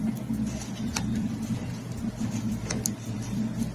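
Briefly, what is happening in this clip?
Steady low hum with a few sharp clicks scattered through it. The clicks are knitting needles tapping together as stitches are worked by hand.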